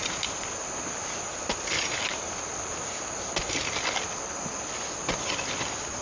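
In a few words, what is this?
chopping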